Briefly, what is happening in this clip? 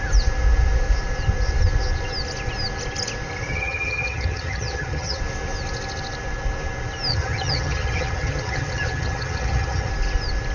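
Outdoor bush ambience: many small birds give short high chirps throughout.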